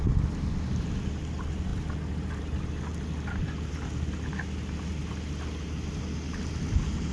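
Wind rumbling on the phone's microphone, surging near the start and again about six and a half seconds in, over the faint wash of muddy floodwater running down the road.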